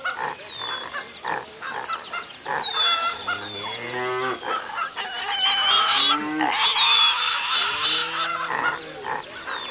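Cattle mooing several times, long drawn-out calls, over steady chirping of small birds.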